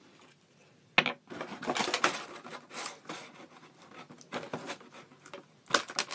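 Clear plastic toy packaging and pieces handled by hand: irregular light clattering and clicking, with one sharp click about a second in and a busier run of clicks near the end.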